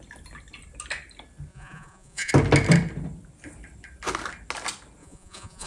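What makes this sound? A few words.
liquid pouring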